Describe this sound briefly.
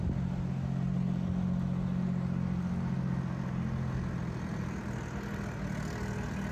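Vintage tractor engines running at idle, a steady low engine note.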